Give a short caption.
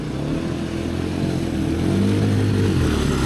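Honda CRF450L's single-cylinder four-stroke engine running while the dirt bike is ridden, its note rising and falling with the throttle.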